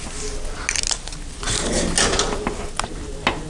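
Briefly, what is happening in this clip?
A marker scratching across paper and a wooden ruler shifted and pressed down on the sheet. The sound is scattered light taps and clicks among short scratchy strokes.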